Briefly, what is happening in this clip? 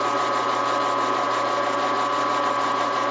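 Metal lathe running steadily under cut, a carbide-insert tool turning down the outside of a metal shaft: a steady whine with a fast, even ticking.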